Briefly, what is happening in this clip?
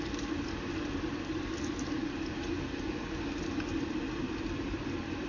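Potato pieces deep-frying in hot oil: a steady sizzle with many small crackles and pops, over a steady low rush.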